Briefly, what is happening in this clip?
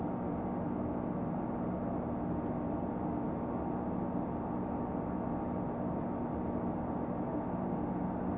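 2007 Honda CBR600RR's inline-four engine idling steadily at an even pitch.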